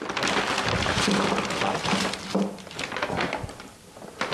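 Paper shopping bag and plastic-wrapped art supplies rustling and crinkling as they are unpacked, with scattered light taps of items set down, quieter for a moment near the end.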